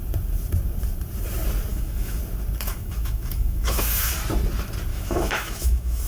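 A page of a large comic album being turned by hand: light paper ticks and rustles, with a papery swish about four seconds in and a shorter one about a second later.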